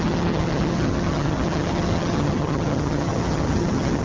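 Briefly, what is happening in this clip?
Vehicle driving at speed.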